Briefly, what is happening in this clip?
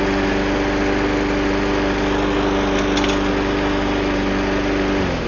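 Briggs and Stratton Classic single-cylinder four-stroke lawnmower engine running at a steady speed.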